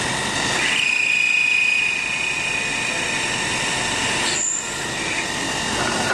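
MSI ChamferMate chamfering machine's turning head running and cutting a chamfer on the end of a metal bar: a steady machine whine with a louder high-pitched ring from about a half to one and a half seconds in.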